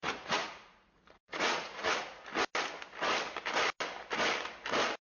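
Rummaging through colouring supplies to find a blue: a run of loud rattling, clattering bursts with short breaks between them.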